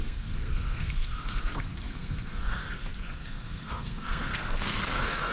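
Water lapping and swishing against a kayak hull, over a low rumble of wind on the microphone and a steady high tone. About four and a half seconds in there is a brief hiss lasting about a second.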